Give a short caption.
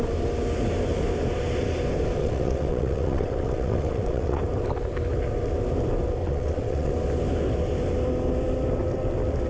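Wind buffeting the microphone of a bicycle-mounted action camera riding on a wet road in the rain. Under it runs a steady whine that wavers slightly in pitch, and there are a few brief knocks.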